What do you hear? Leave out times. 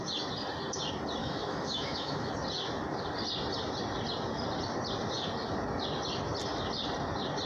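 A bird chirping.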